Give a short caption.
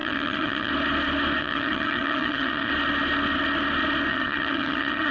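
Honda CB750 inline-four motorcycle engine running steadily at cruising speed.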